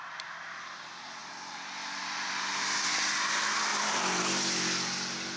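Subaru Impreza rally car's flat-four engine at speed, approaching and growing louder. The car passes close about three and a half seconds in, with engine and tyre noise at their loudest, then pulls away with a steady engine note.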